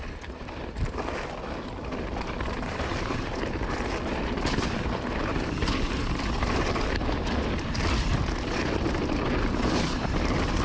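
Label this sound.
mountain bike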